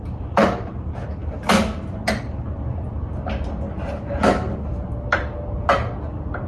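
Metal clanks and clicks from the folding scissor-leg cart of a Weber Traveler portable gas grill as it is lifted from the folded position toward cooking height, about six sharp knocks spread over several seconds. A few quick lighter clicks come near the end.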